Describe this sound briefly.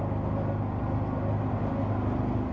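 Coot ATV engine running steadily as the machine crawls along at low speed, a constant drone with no breaks or changes in level.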